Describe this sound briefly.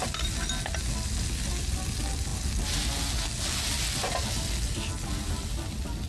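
Food sizzling as it is stir-fried in a frying pan over a high flame, a steady hiss with a few short metallic clinks.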